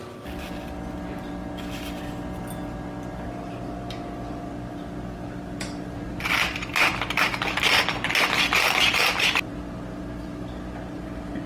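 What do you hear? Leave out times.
Eggs cracked against a glass mixing bowl and dropped in: a run of sharp taps and clinks of shell and glass.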